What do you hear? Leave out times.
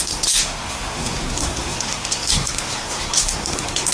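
A trading-card pack's wrapper being torn open and crinkled by hand, with the cards slid out of it: a string of sharp crackles and rustles.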